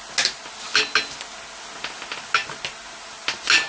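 Irregular light metallic clicks and taps as the two prongs of a magnetic snap are bent flat over its metal washer with a metal tool. The loudest click comes near the end.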